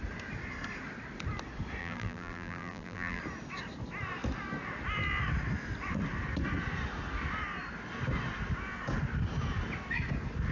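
Crows cawing faintly, a run of repeated calls, with a few soft knocks in the second half.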